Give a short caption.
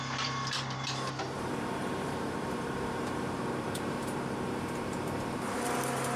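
Steady machinery hum on an airfield flight line, made of several held tones over a hiss.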